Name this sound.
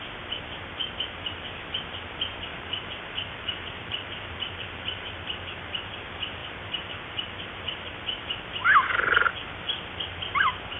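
mountain lion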